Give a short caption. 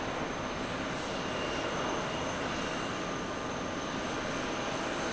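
Jet airliner engine noise from a Boeing 737-800's CFM56-7B turbofans as it lands and rolls out along the runway: a steady rushing noise with faint steady high whine tones.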